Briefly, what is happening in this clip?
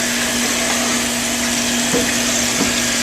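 Aquarium running quietly: water bubbling and trickling with a steady low hum, and a few faint ticks.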